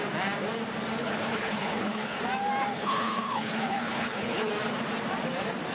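Several 80cc two-stroke mini motocross bikes racing, their engines revving up and back down through the turns, with voices mixed into a steady background hum.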